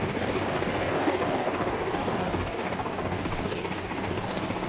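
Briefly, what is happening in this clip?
Historic Westland turbine helicopters, a Sea King among them, running close by with a steady, loud whine and rotor thrum.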